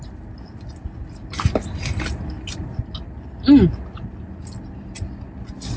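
A person chewing a mouthful of burger, with soft wet mouth clicks, then an appreciative "hmm" falling in pitch about three and a half seconds in, the loudest sound.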